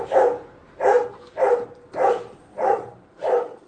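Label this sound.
dog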